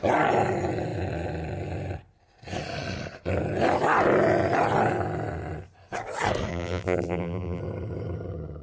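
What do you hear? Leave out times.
Dog growling and snarling aggressively: long low growls broken by short pauses, with louder snarling outbursts several times.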